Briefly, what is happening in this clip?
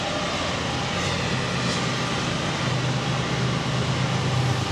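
A CSX manifest freight train's diesel-electric locomotives running, growing louder as they approach and pass.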